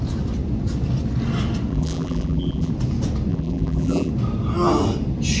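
Steady low hum of room noise with faint rustles, and a brief indistinct voice about three and a half to four and a half seconds in.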